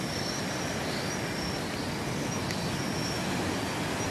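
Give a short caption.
Insects chirping at night in a steady, pulsing high-pitched chorus.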